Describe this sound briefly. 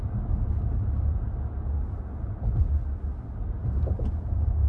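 Interior driving noise of a 2024 Toyota Grand Highlander on the move: a steady low road and tyre rumble with a light haze of wind, and a few faint ticks scattered through.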